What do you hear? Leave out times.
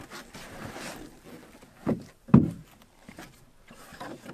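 Canoe paddles dipping and pulling through calm water, with drips and small splashes.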